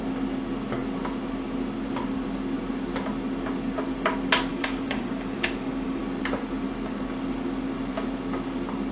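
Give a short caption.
A steady hum from a running kitchen appliance.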